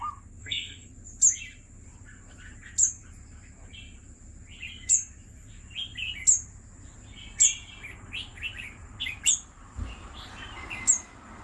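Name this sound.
bulbul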